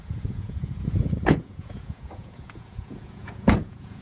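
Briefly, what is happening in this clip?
Rear seat backs of a 2010 Toyota Yaris hatchback being folded and moved by hand.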